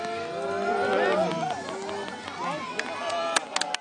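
Crowd chatter: several people talking over one another. Near the end come sharp knocks and rubbing from the camera being handled against clothing.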